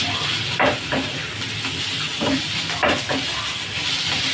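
Pork pieces frying in a little oil with sautéed garlic, onion and ginger, sizzling steadily while a spatula stirs them and scrapes the pan. The spatula knocks sharply against the pan about a second in and again about three seconds in.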